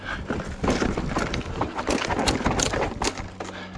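Electric mountain bike clattering down a rocky trail: quick, irregular knocks and rattles as the tyres and suspension hit rocks and steps. A low, steady hum comes and goes under the knocks.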